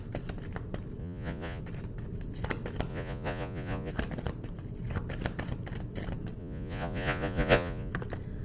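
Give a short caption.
Tarot deck being shuffled by hand.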